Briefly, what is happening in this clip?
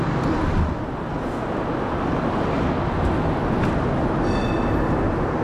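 Road traffic and wind noise heard from a moving bicycle.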